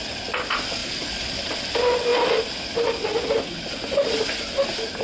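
Ground tomato-and-onion paste sizzling in hot oil in an aluminium pressure-cooker pot, with a spoon stirring and scraping through it. A couple of sharp clicks of the spoon against the pot come about half a second in.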